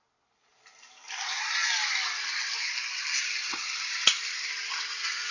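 Model train running along the layout track: a steady rattling whir of wheels and motor that starts about a second in, with a sharp click near the middle.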